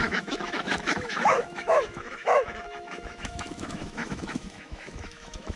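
Domestic ducks quacking: three short calls about a second and a half to nearly two and a half seconds in, over scattered clicks and rustling.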